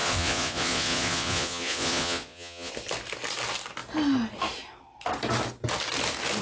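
Clear plastic bag holding small bags of diamond-painting drills crinkling as it is handled. The crinkling comes in dense stretches and thins out in the middle.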